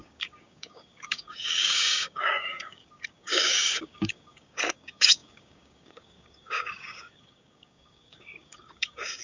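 A man eating rice and chicken curry by hand, with loud close-up chewing and mouth noises in irregular bursts and short pauses between them.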